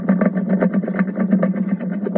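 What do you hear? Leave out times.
Screwdriver turning a trim-ring screw into the threaded hole of a Delta shower valve.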